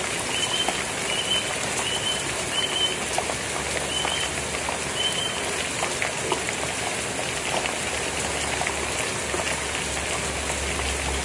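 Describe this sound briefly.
Steady, soft rain pattering outside a window.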